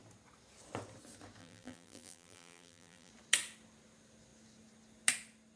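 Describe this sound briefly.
Light plastic knocks and scrapes as an LED bulb is screwed into its lamp holder.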